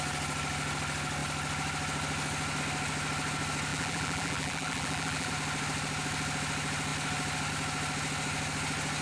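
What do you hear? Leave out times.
Band sawmill running steadily with its blade cutting lengthwise through a long teak log. A constant machine hum sits under a broad hiss from the cut.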